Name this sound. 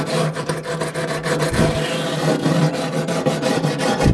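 wire brush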